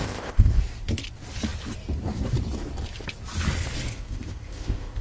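Handling noise of hard-rinded figleaf gourds being moved and set down on an oilcloth-covered table: scattered knocks and rustles, with a couple of duller thumps about half a second in.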